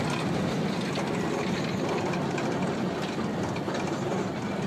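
Rack-railway railcar rolling along the track, heard from the driver's cab: a steady running noise with light clicking from the wheels and rails as it runs onto the rack section.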